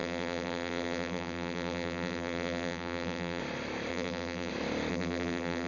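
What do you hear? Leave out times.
Off-road motorcycle engine running under load on a rough dirt track, its revs climbing and dropping.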